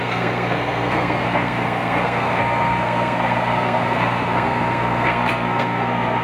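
S gauge model diesel locomotive with an American Models drive running along the track: a steady motor hum, with a few faint clicks.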